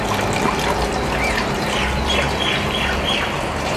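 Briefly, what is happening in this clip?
Water splashing and gushing steadily.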